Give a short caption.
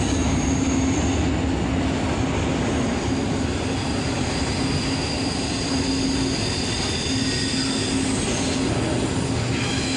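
Union Pacific double-stack intermodal train passing.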